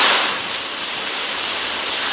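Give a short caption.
Steady rushing of wind and rough sea at a ship's bow.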